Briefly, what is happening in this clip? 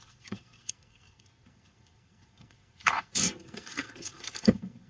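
Pointed metal tweezers and small tools clicking and tapping on a circuit board while transistors are desoldered and wiggled free.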